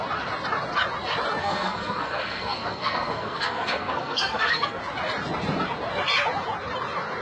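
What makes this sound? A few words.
chickens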